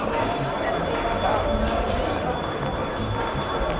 Budapest, Vorosmarty Square, Christmas Fair 2010
Váci St, Hungary, 26 November 2010, 16:48